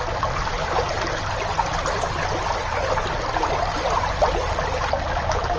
Genappe, Belgique - Ry d'Hez river
The bucolic Ry d'Hez river, flowing quietly and recorded from a small pedestrian bridge.